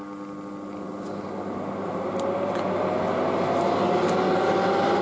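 Fan motor of a late-1960s General Electric HD-8C bonnet hair dryer running up to speed: a quiet whir that grows steadily louder, with a whine rising in pitch over the second half. The owner calls it pretty damn quiet.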